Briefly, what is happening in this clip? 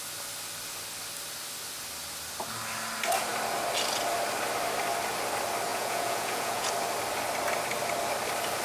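A steady hiss.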